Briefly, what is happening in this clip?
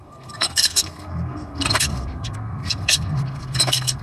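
Angle grinder grinding steel, its high whine over a harsh scraping hiss, in choppy bursts that stop and start abruptly. Later it gives way to a scattered string of short sharp clicks and ticks.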